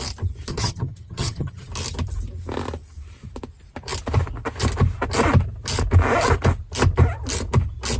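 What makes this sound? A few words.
screwdriver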